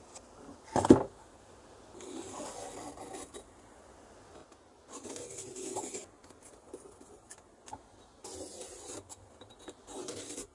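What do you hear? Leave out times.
Corrugated cardboard being handled and cut: rustling and rubbing of the sheets, a run of fine crackly cutting strokes, and several sharp knocks scattered through.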